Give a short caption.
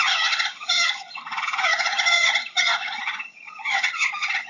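Turkey tom gobbling.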